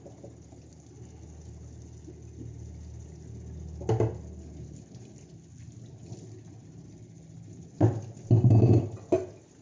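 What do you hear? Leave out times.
Scattered clinks and knocks of kitchen pots and dishes.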